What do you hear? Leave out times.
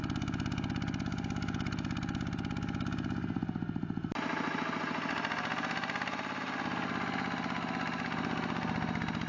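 Single-cylinder Kubota diesel engine of a two-wheel walking tractor running steadily under load, with a fast, even chugging pulse as it hauls a loaded trailer through mud.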